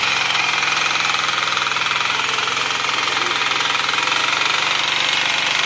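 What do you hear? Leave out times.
Small engine of a red rotary power tiller running steadily under load as its tines churn dry soil. The pitch sags and recovers a few times as the tines bite.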